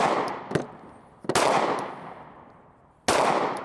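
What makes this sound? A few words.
pistol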